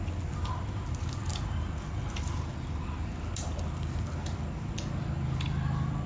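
Crisp snaps and crackles of fresh water-chive stems as hands gather and fold a bunch: a few sharp, separate snaps over a steady low hum.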